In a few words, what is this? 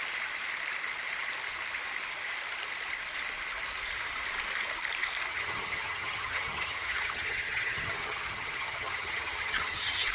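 river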